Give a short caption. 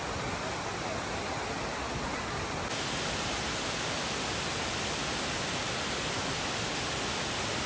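Kapuzbaşı waterfall: a steady, dense rush of falling water.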